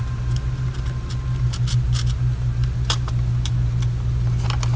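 Scattered faint clicks and ticks of beads and string being handled while a bead is threaded, over a steady low hum.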